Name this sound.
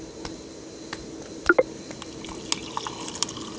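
water tap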